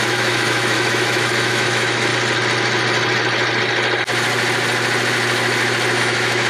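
Metal lathe running steadily while a tool bit turns down a steel shaft. The sound starts and cuts off abruptly.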